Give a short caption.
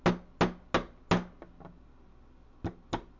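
A hand tool tapping M3 nuts into the nut traps of a 3D-printed plastic part.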